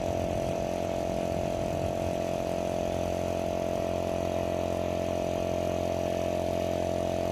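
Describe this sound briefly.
Oil-lubricated piston air compressor running steadily on a newly replaced valve reed, pumping up tank pressure. Its hum holds an even pitch.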